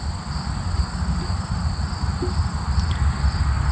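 A steady chorus of field insects shrilling on two high pitches, with a low rumble underneath.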